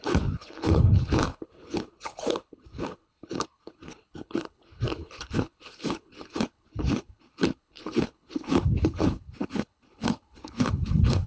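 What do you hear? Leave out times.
Baked clay being bitten and chewed right at a close-held lavalier microphone: sharp crunches and gritty grinding between the teeth.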